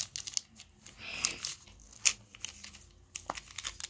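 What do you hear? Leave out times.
Clear plastic wrapper crinkling and crackling as it is handled and cut open with scissors: scattered small clicks and crackles.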